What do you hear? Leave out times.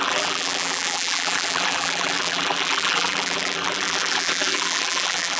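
Street traffic heard from the roadside: motor scooters and cars passing close by one after another, each swelling and fading over a steady traffic hum.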